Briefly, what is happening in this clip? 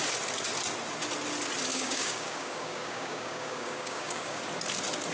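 Glass VSMF mixing machine running, its rotating arm churning cooked chicken in a stainless steel bowl to shred it. A steady machine hum.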